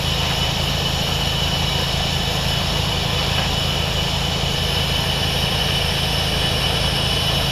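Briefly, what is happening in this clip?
Pressure washer engine running steadily under load while the rinse water jets from the spray wand, with a constant hiss of spray over the engine's low pulsing.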